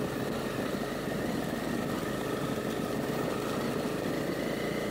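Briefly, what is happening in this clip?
Honda CB250R's single-cylinder engine running steadily at low speed on loose gravel, mixed with road and tyre noise, heard from the rider's helmet.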